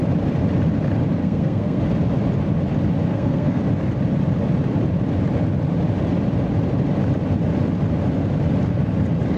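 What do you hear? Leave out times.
Jet airliner cabin noise in flight: a steady, deep rushing drone that does not change.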